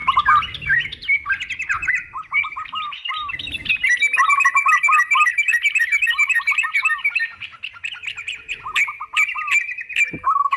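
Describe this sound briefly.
Yellow-vented bulbuls (trucukan) and zebra doves (perkutut) calling together: dense, overlapping chatter of quick repeated notes, with a few brief lulls.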